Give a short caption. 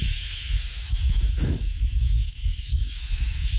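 Fine shower of water from a spray nozzle falling on potted succulents and their gravel, a steady hiss throughout. Irregular low thumps come and go under it.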